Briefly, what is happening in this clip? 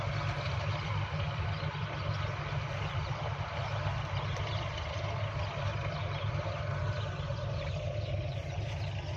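Steady low hum of a running engine under an even outdoor hiss, with no change in pace.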